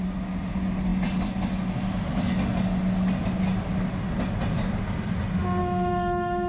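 A pair of WAG-5 electric locomotives passing close by: a steady hum over rumbling and clatter of wheels on the rails, then one long, steady horn blast starting about five and a half seconds in.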